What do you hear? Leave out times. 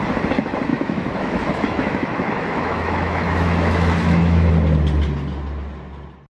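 Indian Railways express train running through at speed: the tail of a train passing.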